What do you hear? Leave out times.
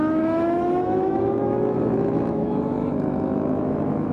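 Motorcycle engines pulling hard at highway speed: two engine notes rising steadily together.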